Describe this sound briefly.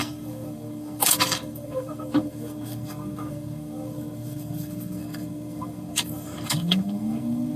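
A few sharp clicks and taps from small hobby tools handling a decal sheet.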